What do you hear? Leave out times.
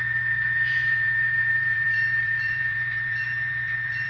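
ESU LokSound decoder in an N scale Illinois Central Gulf GP-35 playing diesel locomotive engine sound from its small speaker as the model backs slowly: a steady low drone under a steady high whine.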